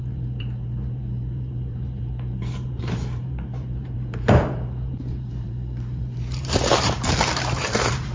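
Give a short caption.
Kitchen handling sounds.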